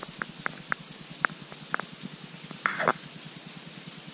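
Sleet pellets ticking irregularly, a sharp tick every fraction of a second, over a steady faint hiss, with a brief rustle about three seconds in.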